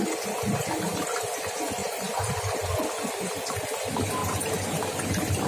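Aquarium water bubbling and trickling in a fish tank, a rapid low gurgle that eases about four seconds in, over a steady hiss of moving water.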